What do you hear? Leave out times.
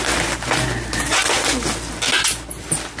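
Black plastic packaging wrap being pulled and crumpled by hand, rustling and crinkling in irregular bursts.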